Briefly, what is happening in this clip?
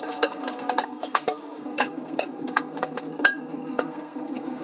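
Dishwashing in a kitchen sink: water running from the tap while stainless steel plates, bowls and tumblers are scrubbed and handled, with frequent clinks and clatters of metal on metal.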